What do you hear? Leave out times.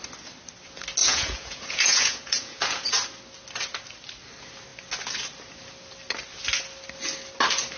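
Footsteps crunching over debris and broken glass.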